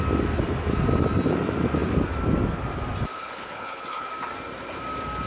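Outdoor industrial-site ambience: a low, uneven rumble of machinery and wind with a steady high whine over it. The rumble drops out abruptly about two and a half seconds in, leaving a quieter hum with a few faint clicks.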